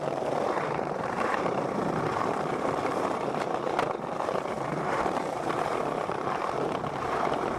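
Skateboard wheels rolling over brick and concrete paving, a steady rumbling roll with one sharp clack a little before four seconds in.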